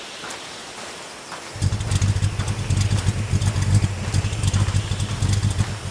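Car engine idling with a deep, pulsing low rumble that starts suddenly about one and a half seconds in and stops right at the end.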